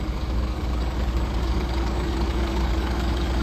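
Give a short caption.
Solaris Urbino III city bus running at a stop with a steady engine rumble.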